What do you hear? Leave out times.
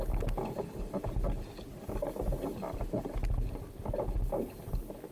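Kayak paddle strokes.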